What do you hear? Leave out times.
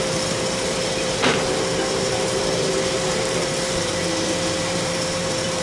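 Coffee roaster's cooling tray running after the drop: the fan drawing air through the freshly roasted beans and the stirring arms turning them make a steady whirring with a hum, the cooling that stops the roast.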